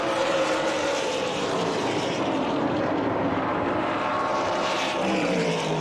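Super late model stock cars' V8 engines running on the oval, a few cars passing with their pitch sliding downward as they go by and ease off.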